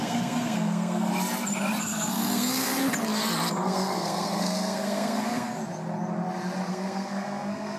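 Two race cars launching off the start line and accelerating hard down a drag strip. Their engines rev up, shift gear and rev up again as they pass close, with tyre noise around the launch, then they carry on down the strip a little fainter.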